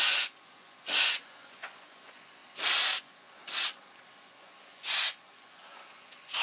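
Airbrush spraying paint in six short bursts of hiss, the last a little longer, laying light coats of paint on a mounted fish's fins.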